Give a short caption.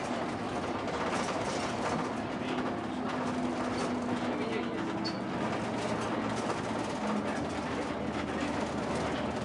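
Inside a bus under way: the engine drones steadily under road and tyre noise, its pitch stepping a few times, with light rattling from the cabin.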